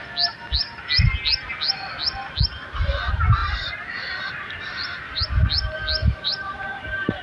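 A bird calling in two runs of short, high, falling notes, about three a second, with a pause of a couple of seconds between the runs. Scattered low thumps on the microphone and a single click near the end.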